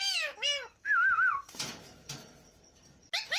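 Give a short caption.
Indian ringneck parakeet calling.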